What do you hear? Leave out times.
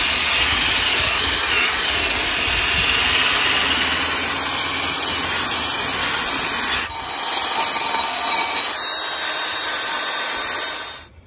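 Drill spinning a wire cup brush against a rusty, paint-flaked steel wheel, scrubbing off loose rust and paint.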